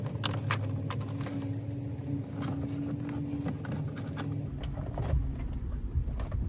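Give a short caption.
Plastic dashboard trim panels, connectors and wiring being handled and fitted back into a pickup's dash: scattered clicks, taps and knocks, with a low steady hum underneath.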